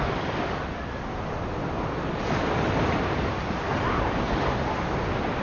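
Small ocean waves breaking at the shoreline and washing up the sand, a steady hiss of surf; a fresh wave breaks and swells the wash about two seconds in.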